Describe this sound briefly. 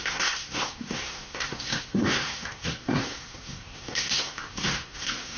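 A giant fluffy slime thickened with shaving foam being kneaded and squeezed by hand, giving quiet, irregular crackling pops and squelches. It crackles a lot.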